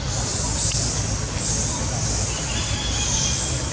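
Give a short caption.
Outdoor forest ambience.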